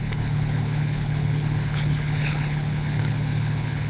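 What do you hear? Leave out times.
Dive boat's engine running under way.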